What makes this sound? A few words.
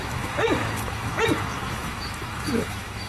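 animal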